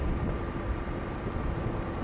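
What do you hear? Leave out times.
Wind rushing and buffeting over the microphone of a motorcycle cruising at highway speed, about 75–80 km/h, with the engine's steady hum underneath.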